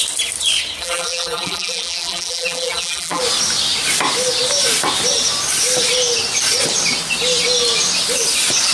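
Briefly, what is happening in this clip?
Onions being peeled in a bowl and sliced with a knife on a wooden cutting board: scattered sharp knife clicks and knocks, rustling, and some wet, liquid handling sounds.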